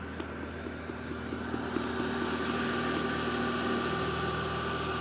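Engine idling steadily: a constant low hum with a fixed higher whine above it, growing a little louder about one and a half seconds in.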